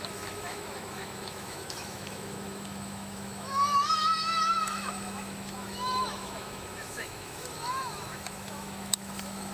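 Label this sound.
jet airliner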